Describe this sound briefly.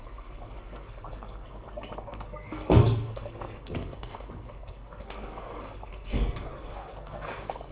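Cooking liquid poured from a steel bowl into a kadai of hot masala and meatballs, splashing and bubbling.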